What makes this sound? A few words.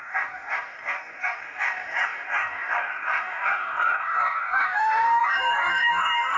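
model train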